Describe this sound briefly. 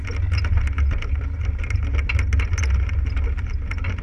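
Wind buffeting the camera microphone in gusts, with water rushing and splashing along the hull of a sailboat under sail.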